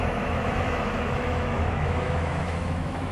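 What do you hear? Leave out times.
Hyundai crawler excavator's diesel engine running steadily as it swings and dumps its bucket, with a wavering whine above the low hum.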